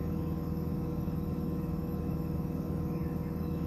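Daikin inverter air conditioner's outdoor unit running with a steady hum. Its inverter compressor is at low speed, drawing about 3.6 amps while it slowly ramps up.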